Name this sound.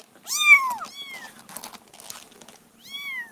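kitten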